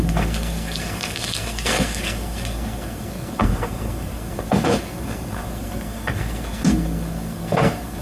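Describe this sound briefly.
Sports cards and their packaging being handled: rustling and crinkling, with scattered clicks and taps as cards and plastic card holders are picked up and set down.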